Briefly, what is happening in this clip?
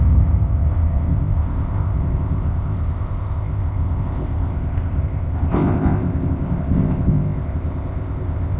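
Steady low rumble of a SEPTA Broad Street Line subway train in the station.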